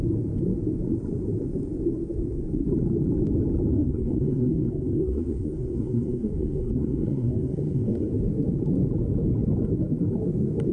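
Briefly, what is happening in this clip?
Muffled low underwater rumble heard through a GoPro's waterproof housing.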